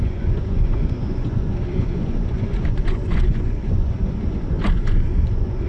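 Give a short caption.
Bicycle rolling along a paved path, recorded on a GoPro Hero7 Black: a steady rumble of tyres and wind on the microphone, broken by scattered sharp clicks and knocks as the bike and camera rattle over bumps.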